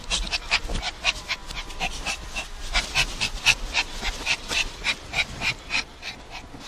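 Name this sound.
dog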